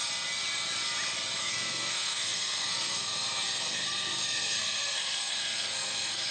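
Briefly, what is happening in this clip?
Steady high-pitched insect chorus, with a few faint bird chirps over it.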